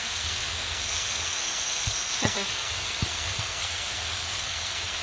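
Steady forest hiss with a few soft thumps of footsteps on a leaf-littered dirt path. A person's drawn-out voice trails off in the first half-second.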